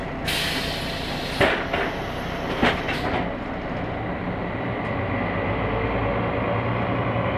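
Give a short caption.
Inside a MAN NG363 articulated city bus: a hiss of compressed air with two thuds as the pneumatic doors close.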